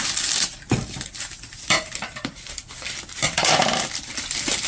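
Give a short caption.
Plastic poly mailer bag crinkling as it is cut open with scissors and pulled apart by hand: irregular rustling with a few sharp snaps.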